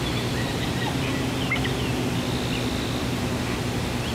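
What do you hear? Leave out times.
Birds calling.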